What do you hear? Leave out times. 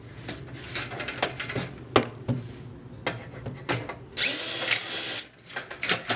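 DeWalt 20V cordless drill/driver backing out the screws that hold a ballast in a sheet-metal fluorescent light fixture.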